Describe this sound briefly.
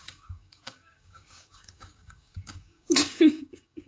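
A cat's claws scraping and catching on a sisal scratching post as it grabs and kicks at it: soft scattered rasps and clicks.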